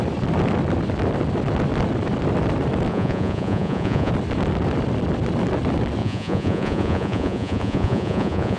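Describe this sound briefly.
Wind buffeting the microphone mixed with the steady rumble of a passenger train's coaches running on the rails at speed, recorded from inside the moving train's doorway.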